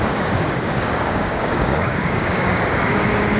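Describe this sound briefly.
Onboard sound of a Phoenix 2400 RC motor glider.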